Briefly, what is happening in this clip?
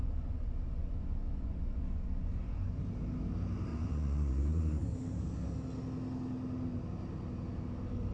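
Dennis Trident 2 Enviro400 double-decker bus heard from the upper deck on the move.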